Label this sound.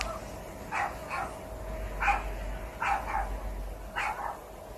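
dog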